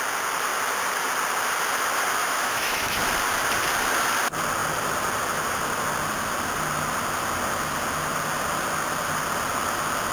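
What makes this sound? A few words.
cat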